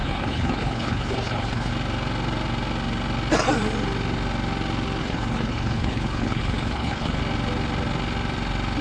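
Sailboat's auxiliary engine running steadily while motoring under way, with a short sharp sound about three and a half seconds in.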